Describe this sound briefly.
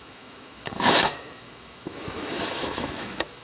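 Handling noise from a handheld camera or phone being moved about.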